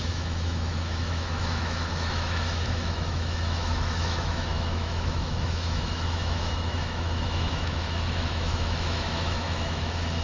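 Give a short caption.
Embraer 170 regional jet's twin turbofans running at taxi power: a steady low rumble under a high, thin whine.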